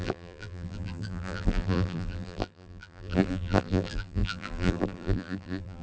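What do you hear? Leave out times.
Wheat pouring from a gravity grain wagon's chute into a plastic feed sack.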